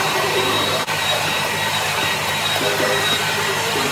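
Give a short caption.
Handheld hair dryer blowing steadily, a rush of air with a thin high whine over it, drying a child's freshly washed hair.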